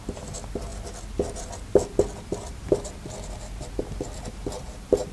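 Marker pen writing on a whiteboard: faint, short, irregular pen strokes, about ten of them.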